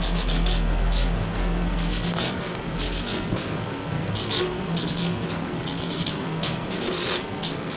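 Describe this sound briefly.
Permanent marker writing on paper in many short strokes, with a low steady hum beneath.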